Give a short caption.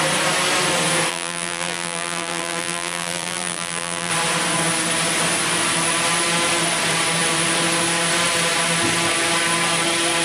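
Large multirotor camera drone hovering, its rotors giving a steady hum of several stacked tones.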